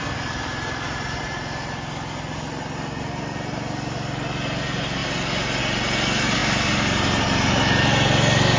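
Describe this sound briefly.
1969 Ford 140 garden tractor running steadily with its mower deck engaged, mulching dry leaves, a steady high whine over the engine. It grows louder as the tractor comes closer, eases off.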